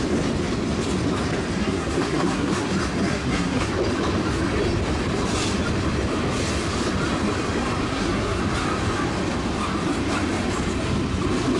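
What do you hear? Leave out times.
Freight train cars, tank cars and covered hoppers, rolling steadily past, their steel wheels clickety-clacking over the rail joints with a continuous loud rumble.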